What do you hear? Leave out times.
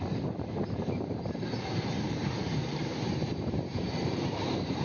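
Renfe Series 253 (Bombardier TRAXX) electric freight locomotive sounding its horn.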